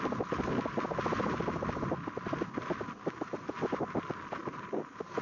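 Strong wind buffeting the microphone: a loud, continuous rushing with a rapid, irregular flutter.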